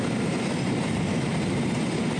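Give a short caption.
Passenger trains running past: first a locomotive-hauled train rumbling across a bridge.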